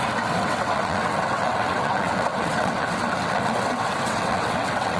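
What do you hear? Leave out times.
Maize thresher shelling corn, driven by a Swaraj 744 FE tractor's three-cylinder diesel engine: a loud, steady mechanical din of the engine and threshing drum running together, with shelled kernels pouring from the spout.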